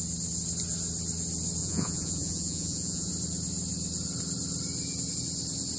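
Insects chorusing outdoors: a continuous shrill high-pitched buzz that holds steady throughout, over a steady low hum.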